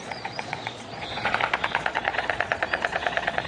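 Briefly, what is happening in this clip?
White storks clattering their bills.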